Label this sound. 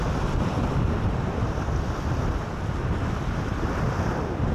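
wind and waves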